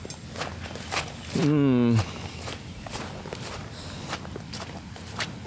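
Footsteps of a person walking through grass, a scatter of soft steps and rustles. About one and a half seconds in, a single short drawn-out voice sound, slightly falling in pitch, stands out above them.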